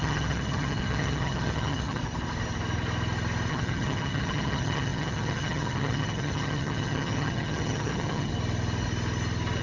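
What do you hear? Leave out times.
An engine running steadily at a constant idle, its hum and whine unchanged throughout.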